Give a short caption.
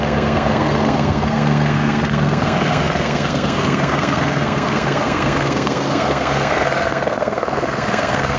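Eurocopter AS350BA Écureuil (AStar) helicopter flying close by, with its single Turbomeca Arriel turboshaft running.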